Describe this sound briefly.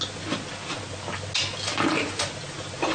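Biting kernels off a sauce-coated ear of boiled corn on the cob.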